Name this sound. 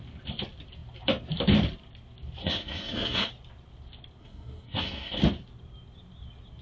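handling noises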